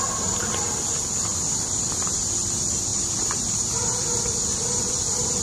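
Steady high-pitched chorus of insects singing.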